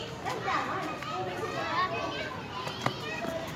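Children playing, many young voices calling and chattering over one another, with a single sharp click a little over two and a half seconds in.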